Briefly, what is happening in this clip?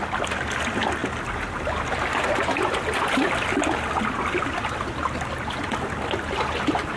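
Water splashing in a steady wash, with many scattered sharper splashes, from sprint canoes' paddles and hulls cutting through the water.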